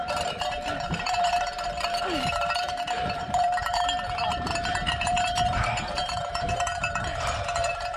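A cowbell shaken fast and without a break, its clanks running together into one steady ringing tone.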